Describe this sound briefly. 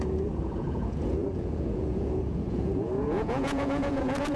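Several motorcycle engines running and revving while riding at speed, their pitch rising and falling with the throttle over a steady low rumble.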